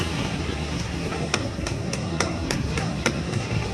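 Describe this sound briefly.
Metal spatula clanking and scraping against a large wok as a big batch of fried rice is stirred and turned.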